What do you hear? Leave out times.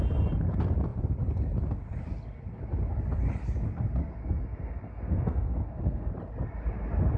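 Wind buffeting the microphone of a phone held at the window of a moving bus, over the deep rumble of the bus and the road traffic.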